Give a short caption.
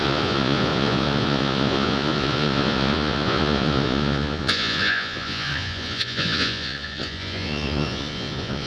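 Steady road and engine noise from inside a moving car.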